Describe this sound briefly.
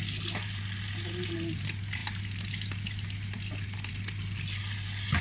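Tap water running steadily into a stainless steel sink as a fish is scraped and rinsed under it, with small scattered clicks and knocks.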